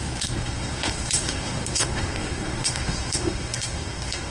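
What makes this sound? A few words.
clicks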